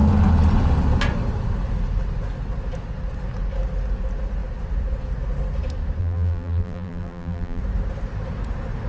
rain gutter, tyrševa - night rain traffic